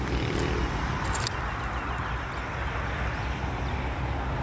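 An engine running steadily with a low, rhythmic beat, with a few brief sharp ticks in the first second and a half.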